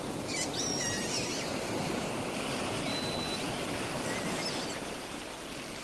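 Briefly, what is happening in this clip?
Seagulls calling over waves breaking on a beach.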